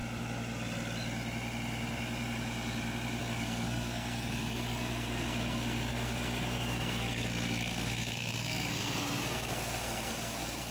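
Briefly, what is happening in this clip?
Mahindra Jivo 365 DI tractor's three-cylinder diesel engine running under load as it drives a rotavator through wet paddy mud.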